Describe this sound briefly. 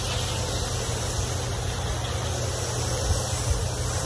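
Garden hose spray nozzle spraying water onto window glass.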